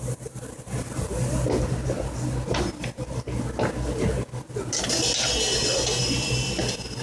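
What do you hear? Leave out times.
Scattered knocks and metallic clinks from a drum kit being handled before playing.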